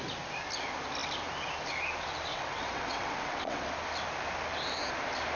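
Small birds chirping on and off, with short scattered calls, over a low steady hum. A single sharp knock about three and a half seconds in is the loudest sound.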